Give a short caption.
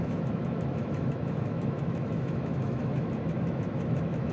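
Dr12 diesel-hydraulic locomotive's V12 diesel engine running steadily, heard from inside the cab while the locomotive rolls along.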